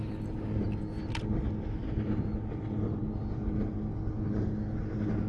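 Fishing reel cranked fast and steadily, its gears giving a steady whirring hum as a Bull Shad swimbait is burned back across the surface. There is one sharp click about a second in.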